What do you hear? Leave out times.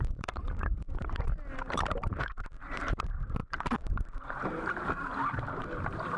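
Pool water sloshing and gurgling around a waterproof camera as it is dunked under the surface and pulled about, with a low rumble and many sharp knocks and thumps from handling and splashing.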